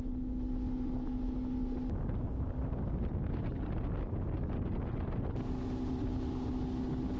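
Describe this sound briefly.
Outboard motor running a boat across the lake at speed, with wind buffeting the microphone and water rushing past the hull; a steady engine whine comes and goes.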